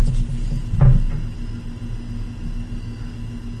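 Soft handling noise: a low thump at the start and another about a second in, over a quiet steady low hum.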